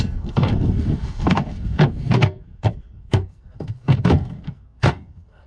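Knocks and thuds at a boat's moulded gas-bottle locker as the gas bottle is turned on and the locker is closed. About a dozen sharp knocks come over several seconds, with a last sharp knock about four and a half seconds in.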